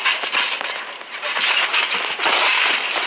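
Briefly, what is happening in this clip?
Irregular thuds and slaps of two boys sparring in boxing gloves on a trampoline.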